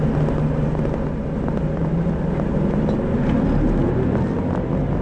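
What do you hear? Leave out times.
Isuzu 2PG-LV290N3 city bus running, its four-cylinder diesel ticking over steadily.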